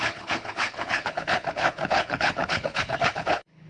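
Jaggery being grated on a stainless steel box grater: rapid, even rasping strokes, one after another, stopping suddenly near the end.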